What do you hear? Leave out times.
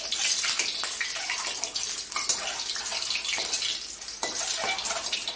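Whole boiled eggs frying in hot mustard oil in a kadai: a steady sizzle with constant spitting crackles, with the odd scrape of a metal spatula turning them against the pan.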